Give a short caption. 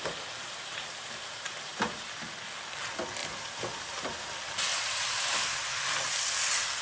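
Diced vegetables and penne sizzling in a non-stick frying pan, with scattered knocks of a wooden spoon stirring against the pan.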